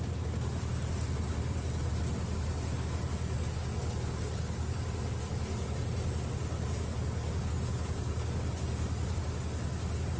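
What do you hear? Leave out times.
Passenger speedboat's engine running steadily at cruising speed, a loud low drone, with water rushing past the hull and wind.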